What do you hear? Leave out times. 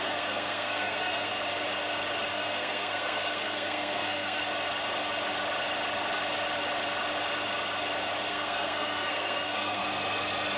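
HS-850 electric burr coffee grinder running steadily as it grinds roasted coffee beans, with a constant motor hum under the grinding. It is set to its finest grind with the burrs close together, which gives a rougher grinding sound.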